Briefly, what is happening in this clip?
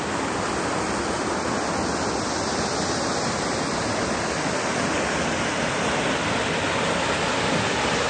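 Small mountain waterfall and its rocky creek rushing steadily: an even, unbroken sound of falling and tumbling water.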